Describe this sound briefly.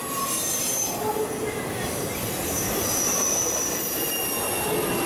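Double-stack intermodal well cars of a freight train rolling past: a steady rumble and rattle of steel wheels on rail.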